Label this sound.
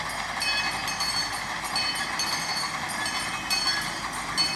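steam locomotive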